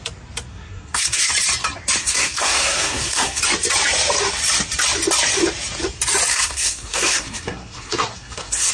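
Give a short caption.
Metal hand tools working gritty cement and gravel mix: irregular scraping, scooping and clinking of a trowel and scoop in the mix and against the tile mould.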